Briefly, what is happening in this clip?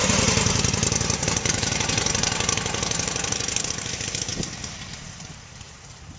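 Exhaust of a 1941 Harley-Davidson EL Knucklehead's 61-cubic-inch overhead-valve V-twin as the bike rides off.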